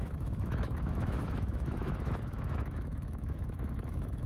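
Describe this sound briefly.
Royal Enfield Bullet's single-cylinder engine running as the motorcycle rides at speed, heard from a following motorcycle, with wind buffeting the microphone.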